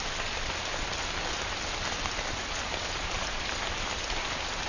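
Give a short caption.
Rain falling steadily, an even, dense patter with no wind.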